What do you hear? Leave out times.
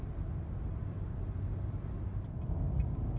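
Steady road and engine noise of a car driving at highway speed.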